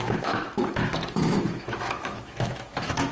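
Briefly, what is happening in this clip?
Hard plastic housing of a Black+Decker hedge trimmer being handled and pried apart with a flathead screwdriver: irregular clicks, knocks and rattles, a few of them sharper and louder.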